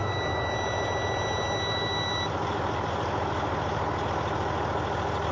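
12.7-litre Detroit Series 60 diesel idling just after a cold start on fresh oil, heard from inside the cab. The dash warning buzzer sounds a steady high beep and stops about two and a half seconds in, as the red warning lights go out and the oil pressure comes up.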